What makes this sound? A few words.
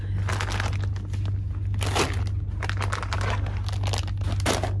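plastic packaging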